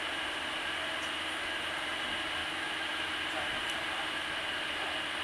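Steady whoosh and hum of an electric air cooler's fan running at constant speed, with a couple of faint small clicks.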